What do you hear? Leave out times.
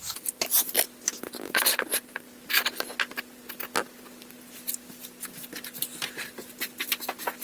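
Scattered light clicks, taps and scratchy rustles at an irregular pace.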